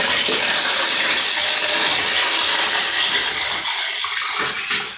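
Milk poured from a steel milking bucket into a stainless steel pail, a steady splashing stream that thins to a trickle about four seconds in.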